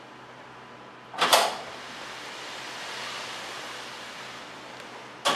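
A sharp knock or bang about one and a half seconds in and another near the end. Between them a hiss swells and fades.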